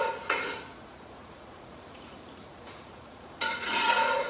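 Metal ladle scraping and clinking against the bottom of a shallow skillet while scooping frying oil, twice: once at the start and again near the end, with a faint metallic ring.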